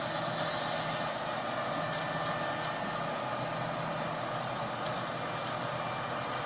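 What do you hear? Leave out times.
Boom truck's diesel engine running steadily to power the crane's hydraulics while the crane lifts a heavy pallet, with a couple of faint clicks.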